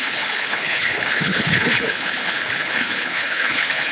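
Electric radio-controlled Traxxas truck running, its motor and geared drivetrain giving a steady whirring hiss as it drives across gravel.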